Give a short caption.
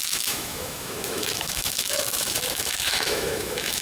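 Rough collie puppies chewing and pawing a plush fish toy.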